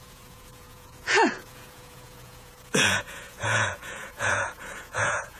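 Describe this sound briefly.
Dubbed anime voice acting: a man's pained cry that falls in pitch, a short gasp.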